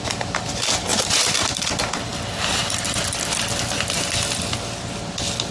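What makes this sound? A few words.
chopsticks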